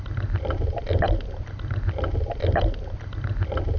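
Rhythmic strokes through water, one strong splash about every one and a half seconds with lighter sounds between, over a steady low rumble.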